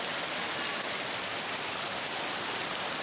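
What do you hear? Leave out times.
Mountain river rapids rushing over and around boulders: a steady, unbroken wash of white water.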